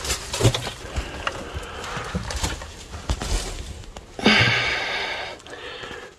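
Scattered footsteps on the loose rock floor of a narrow mine tunnel. Near four and a half seconds in there is a short breathy sound lasting about a second.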